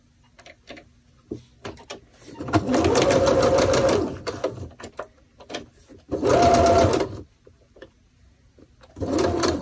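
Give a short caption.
Computerized sewing machine stitching a quarter-inch seam through pieced quilt fabric. It runs in three short bursts of rapid needle strokes.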